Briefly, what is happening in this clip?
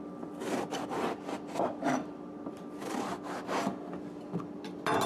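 Kitchen knife slicing through a partly peeled eggplant on a wooden cutting board: rasping strokes through the flesh, several ending in a knock of the blade on the board.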